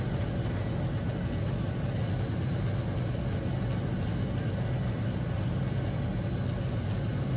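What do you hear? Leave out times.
Boeing 737-800's CFM56 turbofan engines heard loud from inside the cabin, a steady deep rumble as the jet begins its takeoff run.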